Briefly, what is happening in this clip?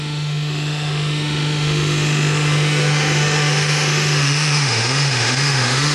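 Modified diesel farm tractors pulling a weight-transfer sled at full throttle, their engines running loud and steady at high revs.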